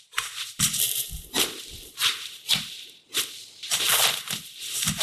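Soft bread dough being worked and kneaded by hand in a glass mixing bowl: sticky squishing and tearing strokes, about one every half second, coming faster in the second half.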